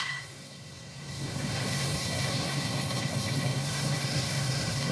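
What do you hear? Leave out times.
Steady hiss and hum of a CNC cutting torch cutting steel plate.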